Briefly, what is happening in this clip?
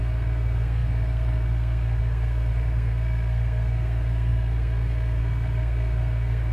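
Steady low mechanical hum with a faint hiss over it, unchanging throughout.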